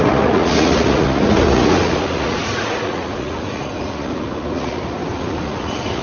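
Guimadira GHE-630 guillotine shear running, a steady mechanical noise with two louder surges about a second and a half apart.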